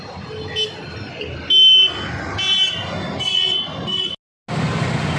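Road traffic with vehicle horns tooting several times, the loudest about one and a half seconds in. Just before the end the sound cuts out for a moment, then a steady rushing noise of flood water pouring through the barrage takes over.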